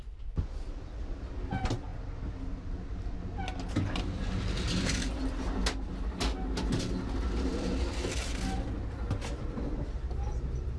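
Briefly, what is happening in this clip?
Passenger train running, heard from on board: a steady low rumble with scattered clicks and rattles, turning louder and busier with clatter for a stretch late on.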